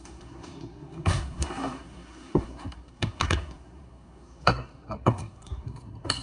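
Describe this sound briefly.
Dishes and plastic food-storage containers handled on a kitchen countertop as food is dished into a bowl.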